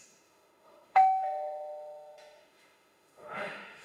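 Two-tone doorbell chime: one ding-dong, a higher note struck about a second in and a lower note just after, both ringing out and fading over about a second and a half.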